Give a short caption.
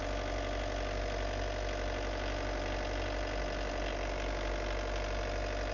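Volvo Penta TMD22 four-cylinder turbocharged marine diesel idling steadily.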